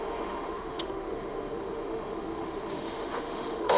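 Car engine and road noise heard from inside the cabin while driving, a steady hum. Just before the end there is a short, loud burst of noise.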